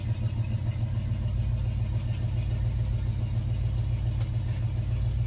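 International Harvester 345 V8 idling steadily while it warms up, heard from inside the pickup's cab, running evenly with a regular pulsing beat.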